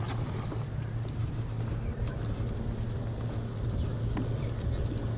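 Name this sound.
engine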